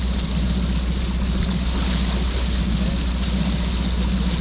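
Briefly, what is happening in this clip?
Bass boat's outboard motor running slowly at a steady low drone, with an even hiss of water and wind over it.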